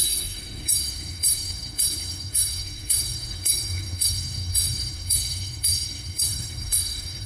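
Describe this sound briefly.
Greubel Forsey Grande Sonnerie chiming wristwatch striking its gongs: a few spaced and paired strikes.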